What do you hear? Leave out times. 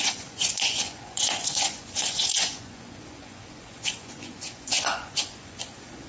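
Sticky clear slime being pulled and squeezed out of a small plastic tub by hand, making scattered short wet crackles and pops.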